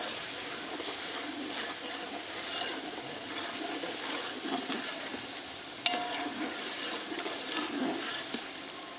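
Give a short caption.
A steel ladle stirs chunks of raw potato through thick, frying tomato-onion masala in an aluminium pot, making a continuous wet stirring and sizzling sound.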